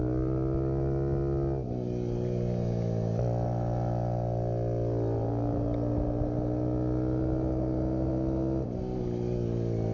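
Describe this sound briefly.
Stomp pit bike's single-cylinder engine running hard through the gears. The engine note climbs on the straights and drops sharply several times as the rider changes gear and slows for corners.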